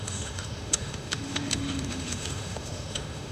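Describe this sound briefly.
Scattered sharp clicks and ticks as fingers pick through scorpions in a coconut-shell bowl.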